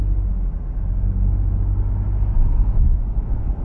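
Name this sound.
car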